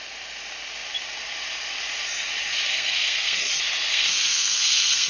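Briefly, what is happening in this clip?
JBC hot-air rework station blowing a steady hiss of hot air over a surface-mount chip to reflow its solder onto the board.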